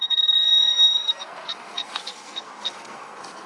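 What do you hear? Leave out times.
Teknetics Tek-Point pinpointer beeping as it is worked over a target in the grass.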